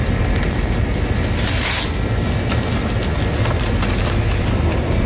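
Shop background: a steady low hum with light clicks and rustling, and a brief louder rustle about two seconds in.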